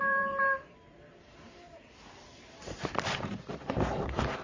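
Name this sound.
footsteps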